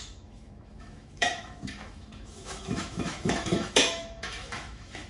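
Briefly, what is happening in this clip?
A stainless steel B&G hand sprayer being handled and sprayed.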